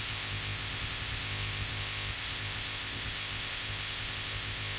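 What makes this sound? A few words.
airplane engine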